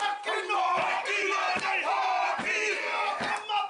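Māori haka: a group of men shouting the chant in unison, with a sharp beat of body slaps a little more than once a second.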